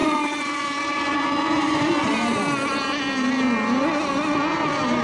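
Radio-controlled racing boats running at speed, their motors making a loud, high whine whose pitch wavers and dips a few times, around the middle and again near the end.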